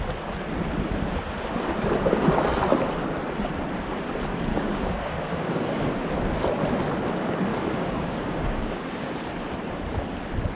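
Small ocean waves lapping and washing, with a louder surge of water about one and a half to two and a half seconds in. Some wind buffets the microphone.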